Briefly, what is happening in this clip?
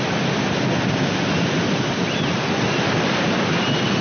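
Small ocean waves breaking and washing over a shallow beach, a steady surf hiss.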